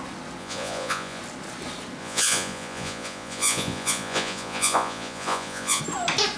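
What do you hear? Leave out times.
Young Vizsla puppies playing and play-fighting, giving short high-pitched squeaks and a few falling whines and yelps.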